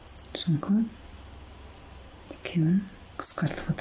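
A woman's quiet, murmured voice: two short utterances under her breath, with a few faint clicks of metal knitting needles.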